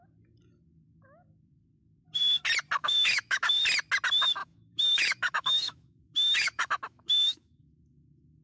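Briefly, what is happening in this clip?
Grey francolin calling.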